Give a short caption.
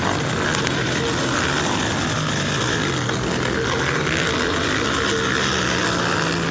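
Motocross dirt bikes racing past on a dirt track, their engines revving up and down as riders work the throttle through the turns.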